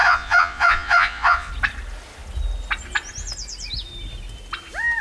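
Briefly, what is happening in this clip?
Wild turkeys calling.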